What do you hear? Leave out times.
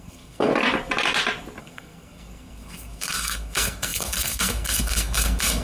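Oracle deck being handled and shuffled.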